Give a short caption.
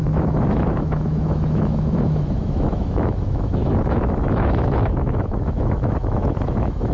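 Toyota Land Cruiser FZJ80's inline-six engine running as the truck crawls over a snowy dirt track, with a rumble of wind on the microphone and scattered knocks from the rough ground.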